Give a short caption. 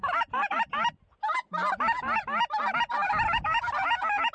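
Hand-blown waterfowl calls worked at incoming ducks: a fast, even run of about sixteen short notes.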